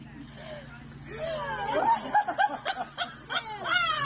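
Several women laughing and exclaiming in high, quickly swooping voices, starting about one and a half seconds in.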